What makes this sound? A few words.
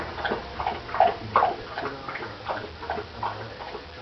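dog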